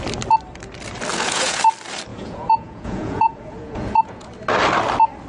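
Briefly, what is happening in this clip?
Checkout barcode scanner beeping as items are scanned: about nine short beeps, all of the same pitch, at irregular intervals. Between the beeps come bursts of rustling from the items being handled.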